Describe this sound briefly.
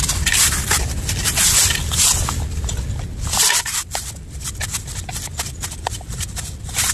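Knife cutting up food, an irregular run of short slicing strokes and scrapes, over a steady low rumble.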